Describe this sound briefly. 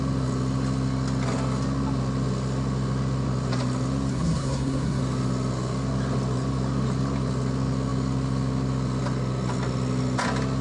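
Bobcat 324 mini excavator's diesel engine running steadily at a constant pitch while it digs, with a few brief knocks.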